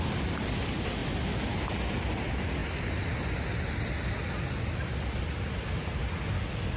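Steady rushing of river water.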